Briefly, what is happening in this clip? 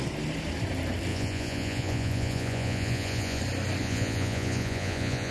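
An engine running with a steady low hum that grows gradually louder.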